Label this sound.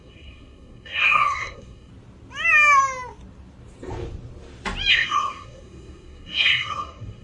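cat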